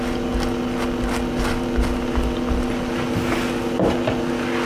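Butter knife spreading soft butter over a slice of toasting bread, a faint scraping, over a steady hum. A sharp click about four seconds in, with a smaller one just after.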